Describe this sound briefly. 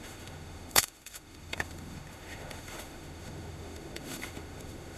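Axe chopping wood.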